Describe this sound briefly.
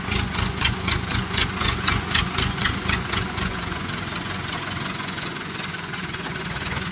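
Engine of a small tracked rice-hauling carrier (xe tăng bò), loaded with sacks of rice, running with a fast, even chugging beat.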